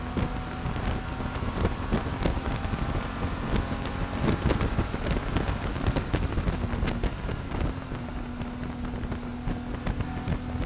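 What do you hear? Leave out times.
In-cabin sound of a BMW E46 race car's straight-six engine running hard at racing speed, mixed with wind and road noise.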